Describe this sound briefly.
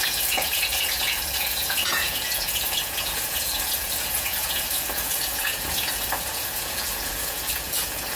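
Hot oil sizzling in a stainless steel saucepan as fried pork ribs are lifted out.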